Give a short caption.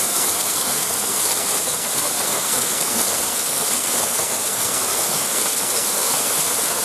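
Stream water cascading and splashing over rocks: a steady rushing sound with no break.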